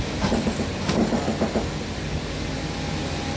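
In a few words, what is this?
hand tools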